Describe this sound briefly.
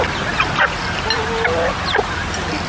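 Chickens clucking.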